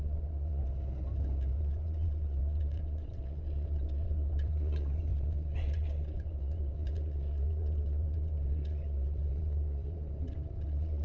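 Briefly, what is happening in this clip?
Fishing boat's engine running with a steady low rumble and hum.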